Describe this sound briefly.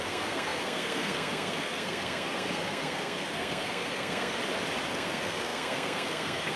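Dammed-up floodwater rushing and splashing through a culvert pipe as it pours through a gap torn in a beaver dam blockage; a steady, unbroken rush.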